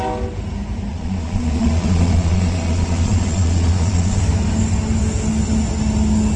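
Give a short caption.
Union Pacific freight locomotive's multi-tone air horn sounding the grade-crossing signal: the tail of one blast.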